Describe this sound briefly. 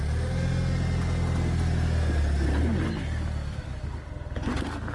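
Lifted Jeep's engine running at low revs as it crawls over rocks.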